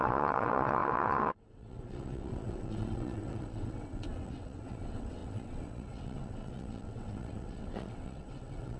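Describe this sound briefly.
In-car road and wind noise from a car at highway speed, picked up by a dashcam.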